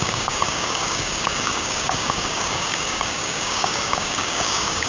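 Footsteps through dry field stubble: soft, irregular crunches about once or twice a second, over a steady hiss.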